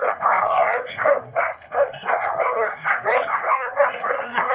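German shepherd barking repeatedly and fast, several barks a second, in an aggression drill while it attacks a decoy.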